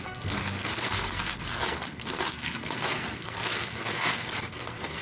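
Clear plastic packaging crinkling and crackling as it is handled and opened by hand, in quick irregular crackles.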